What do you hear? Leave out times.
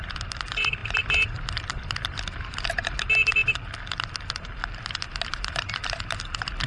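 Rain drops hitting the camera in dense, irregular clicks, over the low steady running of a Honda XR150 motorcycle on a wet road.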